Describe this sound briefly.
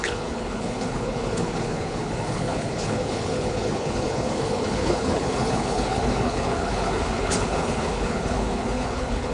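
Steady low rumble with a faint hum and a few light clicks: the handling noise of a handheld camera rig carried while walking.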